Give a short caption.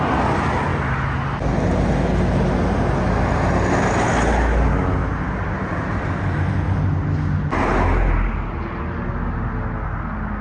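Piston engines of a formation of propeller aerobatic aircraft droning overhead; their pitch slides as they pass and the sound swells and fades several times.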